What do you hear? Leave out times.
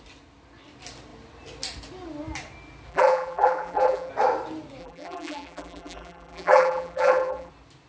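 A dog barking off-screen in short bursts.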